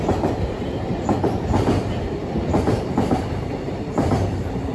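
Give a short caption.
A long freight train of container wagons passes at speed, its wheels clattering over the rail joints in a regular run of clacks over a steady rumble.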